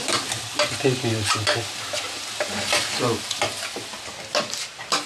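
Pakoras deep-frying in hot oil in a karahi, a steady sizzle, with many sharp clicks and scrapes of a utensil stirring them against the pan.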